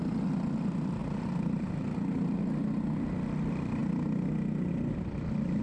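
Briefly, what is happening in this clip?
Racing kart engine running continuously, its revs rising and falling.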